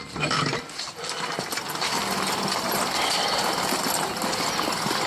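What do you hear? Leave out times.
Bicycle rolling over a paved lane, its metal front basket rattling.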